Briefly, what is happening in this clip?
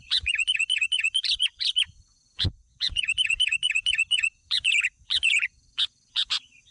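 Male sooty-headed bulbul (kutilang) singing.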